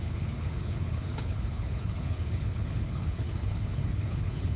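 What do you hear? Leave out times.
Boeing 747-400 jet engines heard from inside the cabin over the wing: a steady low rumble that grows gradually louder as the jet taxis.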